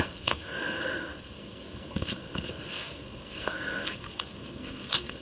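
Hands working a strip of washi tape onto a paper planner page: faint rustling of tape and paper, with a few sharp clicks and taps, the loudest a little after four and a half seconds in.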